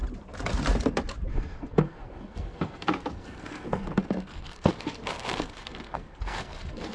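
Irregular knocks and clatter of gear and a plastic box being handled on a small boat's deck, over a low rumble of wind on the microphone.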